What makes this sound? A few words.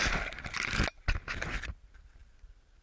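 reeds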